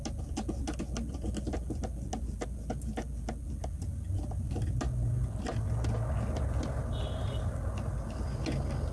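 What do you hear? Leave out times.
Hand screwdriver driving a screw into a flat-pack cubby panel: irregular sharp clicks and ticks of the tool and screw, over a low steady hum.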